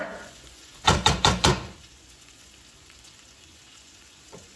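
Cherry tomatoes and onion sizzling in a frying pan while a wooden spoon stirs them. The spoon scrapes at the start, then knocks against the pan about five times in quick succession about a second in, leaving a soft sizzle.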